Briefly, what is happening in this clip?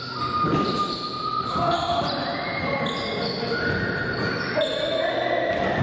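Basketball being played on an indoor court: the ball bouncing and sneakers squeaking in a series of overlapping high-pitched squeals, with voices echoing in the hall.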